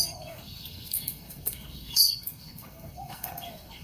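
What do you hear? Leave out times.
Caged lovebirds chattering softly, broken by about eight sharp, shrill high calls.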